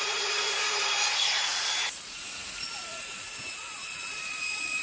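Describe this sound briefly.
Bosch Colt trim router running with a steady high whine as a small roundover bit rounds over the edges of a walnut piece.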